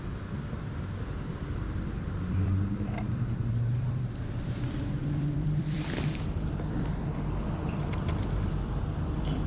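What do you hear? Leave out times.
Electric city tram heard from inside the car, running along the street.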